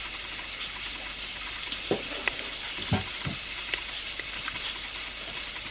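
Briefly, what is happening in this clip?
Two puppies tussling on a dog bed.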